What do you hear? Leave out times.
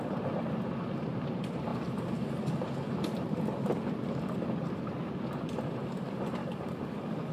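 Car tyres rolling over a gravel road, a steady crunching rumble with scattered small clicks of stones, heard from inside the car.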